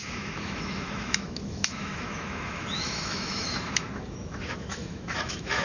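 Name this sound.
lighter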